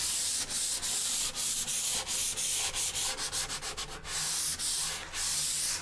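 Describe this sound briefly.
Light-grit sanding block rubbed back and forth by hand over dried spackle on a melamine-coated cabinet panel: a run of quick, scratchy strokes. It is flattening the filled holes and scuffing the melamine.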